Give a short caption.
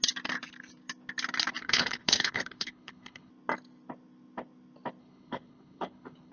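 Newspaper crinkling and crackling as it is pressed into wet spray paint and peeled off the board, in scattered sharp clicks with two dense bursts of crackle, over a faint steady hum.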